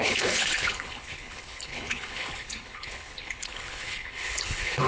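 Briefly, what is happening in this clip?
Small drips and splashes of water in an aluminium pot holding live caught fish.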